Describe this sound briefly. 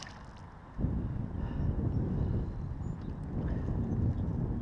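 Wind rumbling on the microphone of a body-worn camera, mixed with handling noise, while a freshly caught pickerel is let back into the water.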